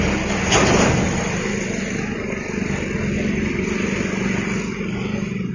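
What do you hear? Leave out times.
Close-passing road traffic: motorcycles, cars and a bus going by.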